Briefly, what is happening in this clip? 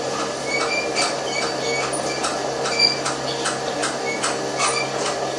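Bottle conveyor on a production line running: a steady hum under a stream of irregular ticks and clicks.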